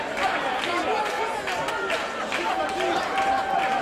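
A group of people singing together on stage and clapping along in a steady rhythm, about two to three claps a second; near the end one voice holds a long note.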